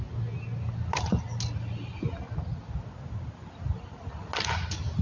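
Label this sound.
baseball bat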